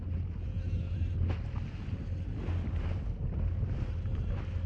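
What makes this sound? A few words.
wind and waves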